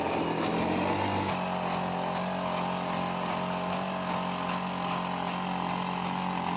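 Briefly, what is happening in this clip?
The engine-driven hydraulic power unit of DARPA's LS3 four-legged pack robot runs with a steady mechanical drone as the robot walks. Its pitch and loudness jump several times through the stretch.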